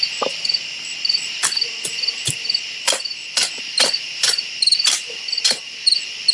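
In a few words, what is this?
cricket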